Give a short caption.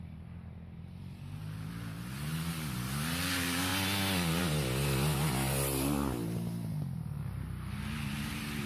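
Dirt bike engines revving, the pitch rising and falling with the throttle as the riders come up the dirt hill climb.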